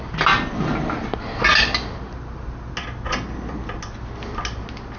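Metallic clinks and ticks of an Allen key turning a 4 mm Allen bolt on an e-bike's rear frame: two louder clinks in the first two seconds, then a few lighter ticks.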